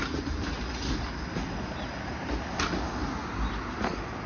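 Low, steady rumble of a TTC Flexity Outlook low-floor streetcar rolling along the street, mixed with passing car traffic, with a few sharp clicks.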